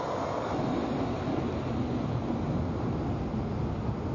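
Boeing 757 airliner's jet engines running at high power for takeoff, a deep steady roar with jet blast buffeting the microphone. A high whine over it fades out about a second in.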